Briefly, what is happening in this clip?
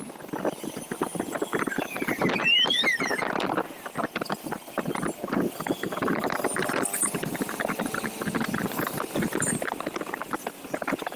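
Wind buffeting the microphone of a phone on a moving motorcycle, over the noise of the bike and the surrounding road traffic.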